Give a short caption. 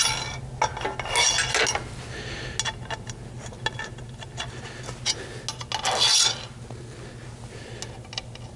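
T-nuts being slid by hand into the slot of an aluminum extrusion rail: scattered metallic scraping and clinks.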